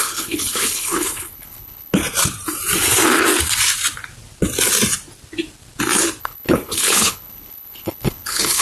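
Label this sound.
chewing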